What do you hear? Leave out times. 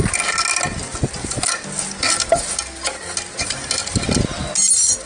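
Thin wire being twisted by hand and scraped against a wooden plank: irregular scratching and small clicks, with a few light knocks on the wood.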